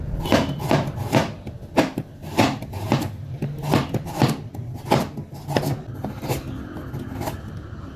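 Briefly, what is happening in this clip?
Chinese cleaver slicing a carrot on a bamboo cutting board.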